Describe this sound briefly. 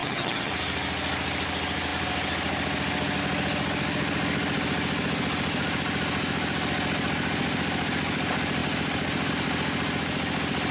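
Sawmill band saw running and cutting through a large mahogany log: a steady machine drone with the hiss of the blade in the wood.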